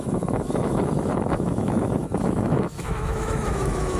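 Wind buffeting the microphone with road noise from a Sur-Ron electric dirt bike ridden along a tarmac lane. About three seconds in the wind noise drops and a faint steady whine from the bike's electric motor comes through.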